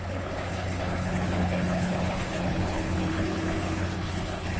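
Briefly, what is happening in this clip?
Tractor engine running under load, pulling a Simba Cultipress cultivator with spring-loaded tines through rough, lumpy soil.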